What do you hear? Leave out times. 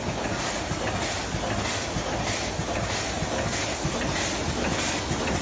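A high-speed sugar powder packing machine running.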